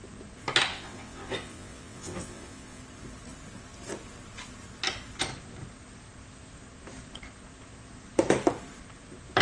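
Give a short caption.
Steel parts and hand tools clinking and knocking against each other and the bench vise as a part is assembled: a scattered series of about ten sharp metallic clinks.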